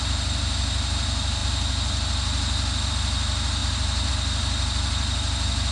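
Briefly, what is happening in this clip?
Washing machine running with a steady low hum and a constant high-pitched whine, unchanging throughout.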